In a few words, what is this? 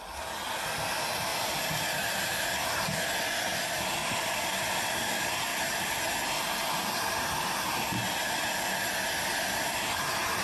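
heat gun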